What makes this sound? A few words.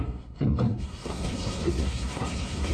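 water tap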